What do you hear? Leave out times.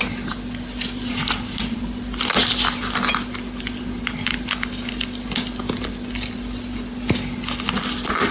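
Irregular small metallic clicks and clinks as a spring bar tool works at the lugs to release a Seiko Superior's steel bracelet from the watch case.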